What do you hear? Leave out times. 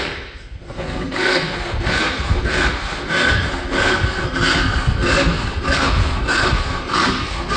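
Hand-sawing a wooden board with a Western handsaw with a 0.7 mm thick blade.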